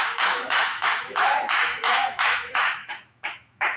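Hand clapping in a steady rhythm, about three claps a second, dying away over the last second.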